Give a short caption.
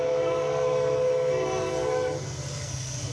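Norfolk Southern freight train's diesel locomotive approaching with a low engine rumble and sounding its multi-tone horn in four blasts, long, long, short, long, the standard grade-crossing signal.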